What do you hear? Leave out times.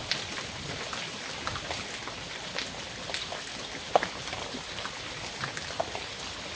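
Steady rain falling, with individual raindrops tapping close by at irregular intervals.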